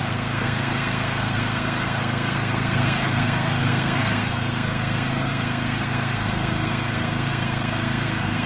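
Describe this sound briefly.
Pressure washer running steadily.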